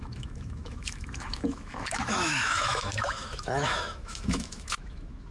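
Water sloshing and splashing as hands grope and grab in a shallow, muddy rock pool, with small clicks and drips and one louder splashy stretch a little before the middle. A few short voice sounds come in about a third of the way through.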